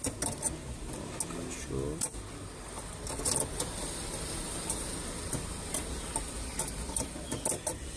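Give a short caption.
Scattered sharp plastic clicks and rattles of a car headlamp bulb and its wire connector being worked into the socket behind the headlight, over a steady low hum.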